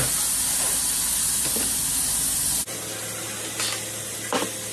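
Light metal clicks and one sharp clink about four and a half seconds in as engine main bearing shells and caps are set down on a steel workbench, over a steady background hiss.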